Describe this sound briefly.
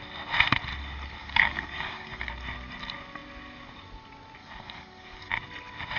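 Paddle strokes from a small paddled boat.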